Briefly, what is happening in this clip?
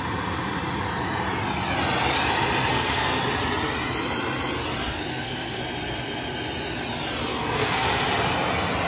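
Steady, loud hiss of broadband test noise played through a loudspeaker for an SPL measurement.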